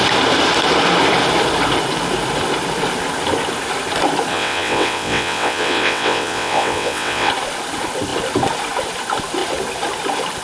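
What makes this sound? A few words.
flume ride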